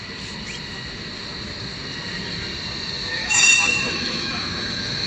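Yellow Berlin tram passing along the street, its steel wheels squealing on the rails in a steady high tone that grows louder, with a brief louder high screech about three seconds in.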